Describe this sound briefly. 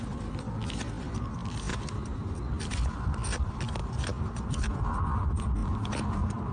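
Stiff bristles of a hoof pick brush scrubbing dirt off a horse's hoof sole, a scratchy brushing with irregular small clicks and crackles.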